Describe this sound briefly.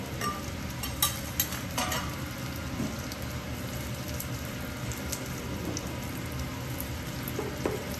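Kuroge Wagyu steak and other food sizzling steadily on a teppanyaki steel griddle, with a few sharp clicks of the chef's metal knife and spatula against the plate.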